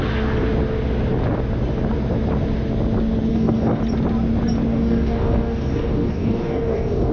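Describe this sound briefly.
A vehicle engine hums steadily with wind rushing in, heard from inside an open-windowed vehicle driving along a road.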